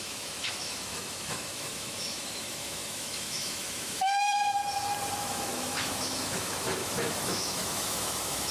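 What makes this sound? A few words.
steam locomotive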